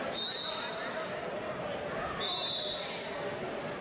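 A referee's whistle blows two short, steady blasts about two seconds apart, the second a little longer, over background crowd chatter in a gym.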